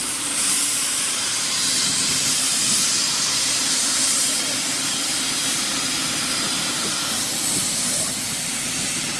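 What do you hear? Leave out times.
Steady, loud hissing from a pipe-lining rig as a liner is fed into it.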